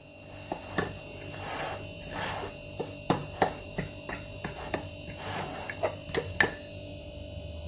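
A metal fork stirring and scraping through semolina and flour in a ceramic bowl, with irregular sharp clinks as it strikes the bowl's side, under a steady faint hum. The clinking stops about a second before the end.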